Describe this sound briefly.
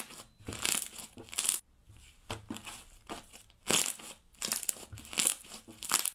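Pink slime being stretched, folded and pressed by hand, giving runs of sharp sticky pops and clicks.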